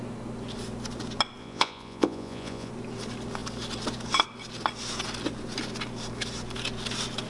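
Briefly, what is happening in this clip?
Nissan 300ZX fan-clutch pulley being worked off its studs by hand, a bit at a time: scattered scrapes and light metal clicks with a few sharp clinks. A steady low hum runs underneath.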